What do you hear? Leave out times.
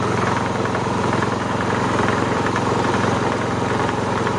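Motor-driven mincing grinder running steadily with a constant hum while it grinds and extrudes a peanut mixture for sambal pecel.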